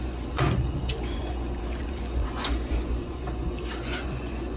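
Silicone spatula stirring and scraping a thick sauce in a stainless steel saucepan, soft and faint over a low steady hum, with one sharp knock about half a second in.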